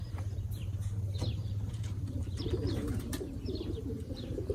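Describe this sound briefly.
Birmingham roller pigeons: wings flapping and low cooing.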